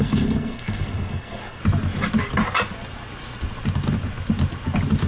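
Scattered light clicks and soft taps of hands working at a desk, coming at an uneven pace.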